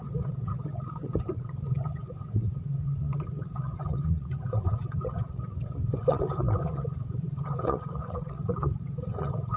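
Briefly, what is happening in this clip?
Water lapping and gurgling against the side of a small wooden boat over a steady low rumble, with scattered light clicks and rustles as a fishing handline is hauled in by hand.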